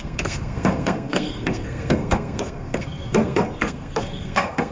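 Knife chopping sliced shawarma chicken, a quick irregular run of sharp strikes about three a second.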